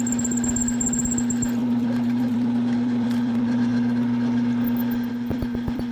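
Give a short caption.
Round column mill-drill running with a steady motor hum while a twist drill is fed into the workpiece by the quill wheel.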